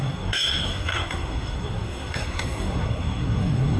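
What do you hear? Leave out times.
Stainless-steel mixer-grinder jar clinking against a white plate as it is tipped and tapped to empty out ground chutney powder.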